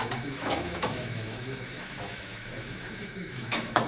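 Carrom striker and wooden coins clicking on a carrom board, with a sharp clack at the start and a few lighter clicks. Between the clicks, the striker rubs and slides on the powdered board surface as it is placed for the next shot.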